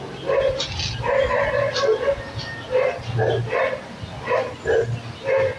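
A dog barking, a rapid irregular run of short barks and yips.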